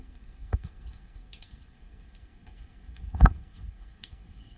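Plastic engine wiring-harness connectors being handled and unplugged: scattered clicks and rattles, the loudest about three and a half seconds in.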